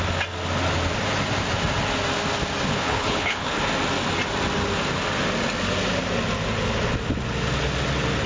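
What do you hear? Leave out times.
Case tractor engines running steadily under load while pulling a trailed Grimme potato harvester.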